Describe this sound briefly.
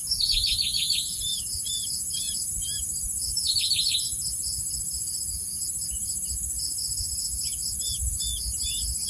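Chorus of crickets and other insects, a steady high-pitched trill.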